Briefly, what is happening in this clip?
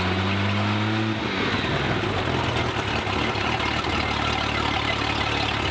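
Inboard sterndrive boat engine run on its trailer with a garden hose supplying cooling water. It is revved up and back down several times.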